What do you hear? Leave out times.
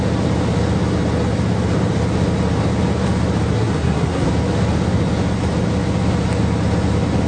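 Inside a KiHa 40 series diesel railcar under way: the diesel engine's steady drone under power over constant wheel and rail running noise.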